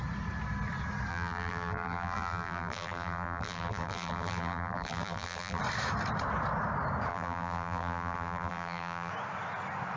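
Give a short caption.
A small RC model plane's motor whine sliding down in pitch as it passes.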